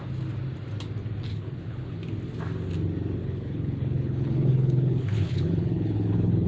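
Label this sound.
inner tube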